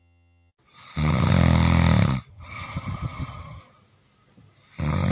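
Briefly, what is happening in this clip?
A man snoring heavily in his sleep.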